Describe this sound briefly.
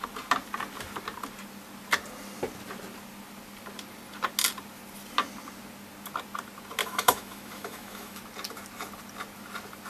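Scattered light clicks and taps of small screws being placed by hand and driven with a small screwdriver into the plastic base molding of a Bose SoundDock Series II speaker.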